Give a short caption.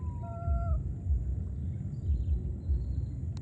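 A low, uneven rumble on the microphone throughout.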